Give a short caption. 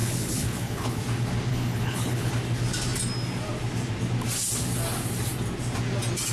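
Festo tripod robot working.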